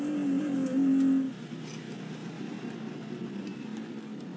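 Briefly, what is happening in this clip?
Ferrari race car's engine heard from inside the cockpit, loud.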